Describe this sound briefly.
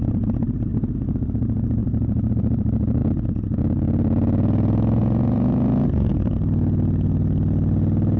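Triumph Scrambler 1200 XC's parallel-twin engine under way, recorded from the rider's seat.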